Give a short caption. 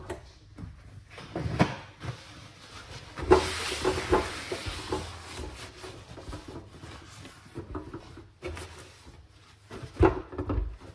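Kitchen handling at an electric hotplate: scattered knocks and clicks of a steel saucepan and the hotplate's control knobs.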